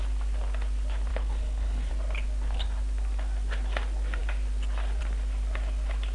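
Small cardboard box being handled and pried open by hand: scattered light clicks, scratches and crinkles at irregular intervals, over a steady low hum.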